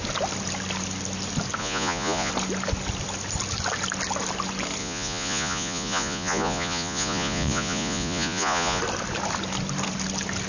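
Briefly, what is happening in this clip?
Canoe paddle strokes in calm river water: the blade dips and pulls with trickling drips off it, and sharp clicks and knocks come at irregular times.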